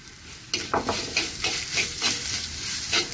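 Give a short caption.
Steel spoon stirring and scraping in an earthenware clay pot, with frequent sharp clicks against the pot wall.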